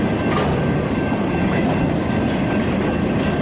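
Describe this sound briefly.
Loaded freight flatcars rolling past close by in a steady rumble, wheels clicking over the rail joints, with a faint steady high squeal from the wheels.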